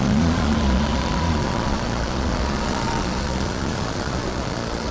Cianjhen District, Kaohsiung - Construction Noise
Construction Noise, Sony PCM D50